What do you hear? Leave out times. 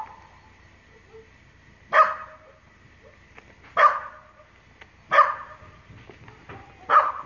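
Small shaggy dog barking.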